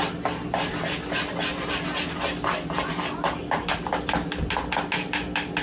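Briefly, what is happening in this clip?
A utensil stirring or whisking a mixture in a bowl.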